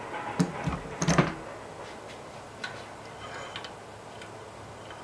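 Light metal clicks and clinks of a nut, washers and a threaded rod being handled and worked off by hand on a rototiller's belt tension bracket, loudest about a second in, then a few fainter ticks.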